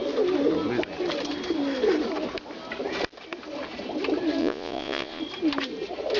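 English tippler pigeons cooing: several birds giving repeated, overlapping rolling coos that waver up and down in pitch.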